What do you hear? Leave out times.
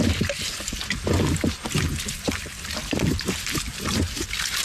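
Water sloshing and splashing in irregular bursts as rocks are shifted by hand in shallow water to open a crab burrow.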